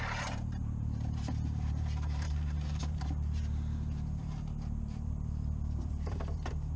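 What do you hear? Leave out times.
Hands in work gloves handling parts inside a car's front wheel well: scattered scrapes and clicks.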